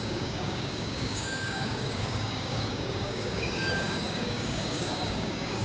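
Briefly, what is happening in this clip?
Electric radio-controlled Tamiya F1 cars lapping a carpet track, their motors giving a high steady whine over tyre and drivetrain noise, echoing in a large hall. Five short identical beeps come at irregular intervals, the sound of a lap-timing system as cars cross the line.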